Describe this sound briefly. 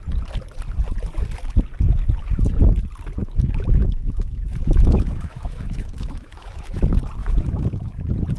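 Wind buffeting the microphone in irregular gusts, over water sloshing around a bamboo raft as a wading man pushes it through the sea.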